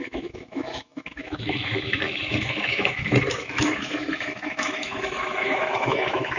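Kleinbahn model ÖBB 5046 railcar running on the track: its motor and gears whirring with a light rattle and clicking of the wheels on the rails. It gets louder from about one and a half seconds in as the model passes close by, then cuts off suddenly near the end.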